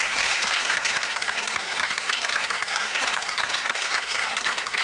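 Banquet audience applauding steadily, many hands clapping at once.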